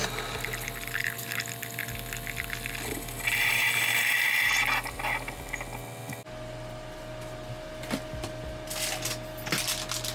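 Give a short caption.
Single-serve coffee brewer running, its pump humming as a stream of coffee pours into a ceramic mug.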